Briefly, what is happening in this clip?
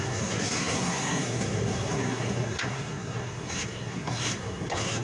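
Metal spatula scraping and clinking on a large iron tawa griddle.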